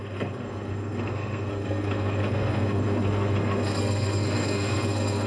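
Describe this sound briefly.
Metal lathe starting up and running with a steady hum as a tool faces the rear of a small cast flywheel.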